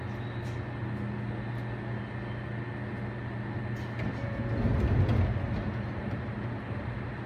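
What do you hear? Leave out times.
Sotetsu New 7000 series electric train standing in an underground station, its underfloor equipment humming steadily and echoing off the station walls.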